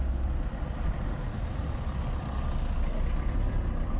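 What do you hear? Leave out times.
Street traffic: a steady low rumble with vehicles passing.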